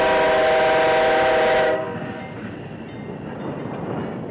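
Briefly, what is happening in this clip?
Horn of a CSX C40-8W (GE Dash 8-40CW) diesel locomotive.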